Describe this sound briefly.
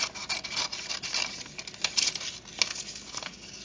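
Scissors cutting a paper strip, with irregular snips and the paper rubbing and rustling as it is handled.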